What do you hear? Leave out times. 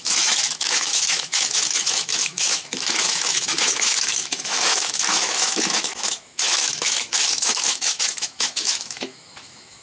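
Clam shells clattering and clicking against each other and the stainless steel pot as a pot of cooked clams and shrimp in sauce is stirred with a spoon.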